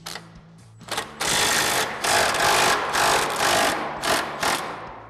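Cordless impact wrench hammering as it loosens a rear control arm mounting bolt: a couple of short bursts, then about three seconds of continuous hammering that trails off near the end.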